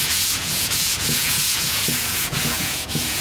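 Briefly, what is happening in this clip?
Walnut gel stain being rubbed over a wood veneer cabinet top by hand with an applicator cloth: a steady, rhythmic scrubbing of cloth on wood.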